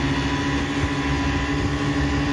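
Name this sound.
outboard motor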